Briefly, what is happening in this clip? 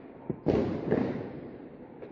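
Fireworks and firecrackers going off.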